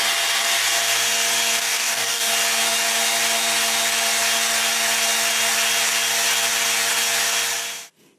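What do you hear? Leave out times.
Electric random orbital sander running steadily against wood, a constant whirr with a steady tone underneath.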